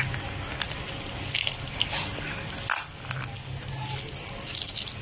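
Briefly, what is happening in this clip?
Plastic piping bag of pink slime being squeezed into liquid in a glass bowl: soft squelches and plastic crackles, with a few sharp clicks.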